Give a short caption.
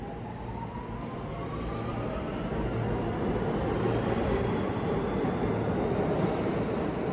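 An R160B subway train pulling out of the station.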